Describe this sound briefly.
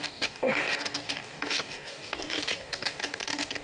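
Small knife scraping and cutting a green bamboo tube.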